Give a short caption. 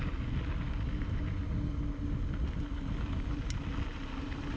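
Wind buffeting an action camera's microphone, with a mountain bike's tyres rolling over a dirt trail at speed on a descent.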